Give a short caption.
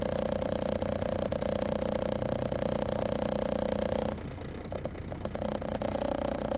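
The Detroit Diesel Series 60 engine and Allison automatic transmission of a 2002 MCI D4500 coach, heard from inside the cabin while driving: a loud, steady drone with a held tone.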